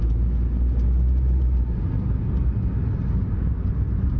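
Road and engine noise inside a moving car's cabin: a steady low rumble that swells slightly about half a second in.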